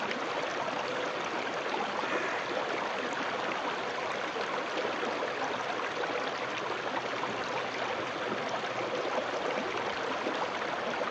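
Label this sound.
stream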